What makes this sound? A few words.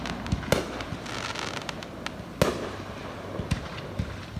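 fireworks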